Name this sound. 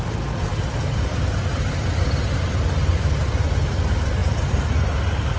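motorcade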